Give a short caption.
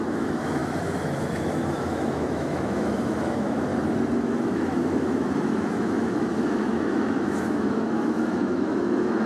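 A pack of BriSCA F1 stock cars' V8 engines running together as they lap the oval: a loud, continuous engine noise whose revs keep rising and falling.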